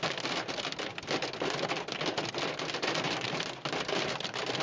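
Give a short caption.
Heavy rain and hail from a severe thunderstorm falling steadily: a dense, unbroken patter of countless small impacts.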